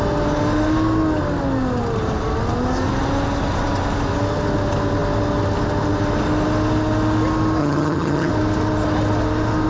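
Sherp ATV's diesel engine running at a steady speed while driving, heard from inside the cab; about one and a half seconds in its note dips briefly and then climbs back to the same steady pitch.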